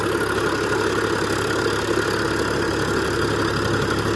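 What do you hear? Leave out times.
Powertrac Euro 50 tractor's three-cylinder diesel engine running steadily under load at about 1500 rpm in third gear low, driving a 6-foot rotavator churning through flooded, muddy ground.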